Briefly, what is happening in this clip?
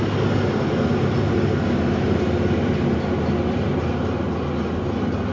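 NSW XPT passenger train running past, its carriages rolling by in a steady rumble.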